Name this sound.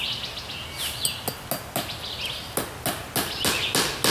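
hammer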